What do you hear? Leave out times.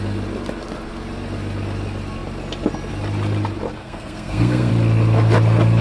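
Off-road vehicle engine revving up and down as it works along a trail.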